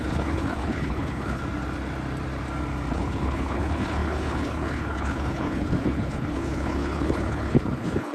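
ATV engines running steadily as the quad bikes ride along, with wind buffeting the microphone. The low wind rumble drops away briefly near the end.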